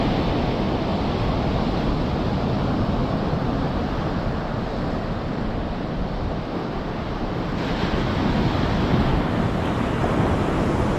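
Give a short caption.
Surf washing onto a sandy beach, a continuous rush of breaking waves, with wind rumbling on the microphone.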